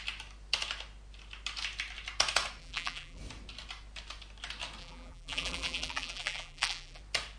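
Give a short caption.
Typing on a computer keyboard: irregular runs of quiet key clicks, broken by short pauses.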